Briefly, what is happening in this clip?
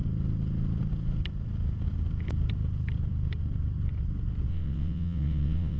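A 2013 Harley-Davidson V-Rod Muscle's liquid-cooled V-twin engine running under way, its note rising and falling as the bike speeds up and slows.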